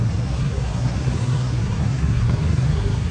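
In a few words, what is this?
traffic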